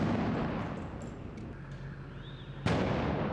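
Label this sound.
bang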